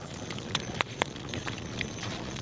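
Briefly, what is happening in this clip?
Wood campfire crackling, with irregular sharp pops and snaps.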